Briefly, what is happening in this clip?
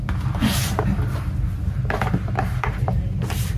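Plastic disc cases and a cardboard slipcase handled on a tabletop: scattered clicks and taps as cases are set down and nudged.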